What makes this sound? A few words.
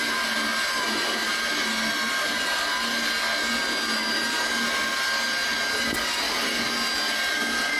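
machine hum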